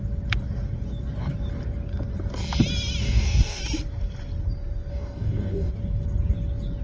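A cast with a baitcasting reel. A short click comes first, then in the middle a loud, high whirring hiss lasting about a second and a half as the spool spins and line pays out, which cuts off abruptly when the spool stops. A low rumble of wind on the microphone runs underneath.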